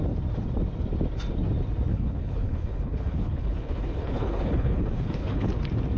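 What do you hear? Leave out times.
Steady low rumble of the fishing boat's engine running, with wind buffeting the microphone and a few light clicks.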